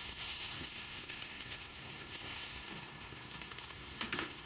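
Oil sizzling steadily around bottle-gourd tikkis shallow-frying in a flat pan, one just turned browned side down; the sizzle is loudest at the start and eases a little.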